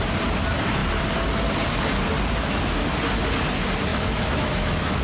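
Motorboat under way, a steady engine rumble mixed with water rushing and wind buffeting the microphone, with a faint steady whine throughout.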